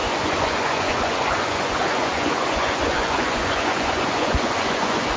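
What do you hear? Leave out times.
Mountain waterfall and the streams that meet below it, a steady rushing of falling and flowing water.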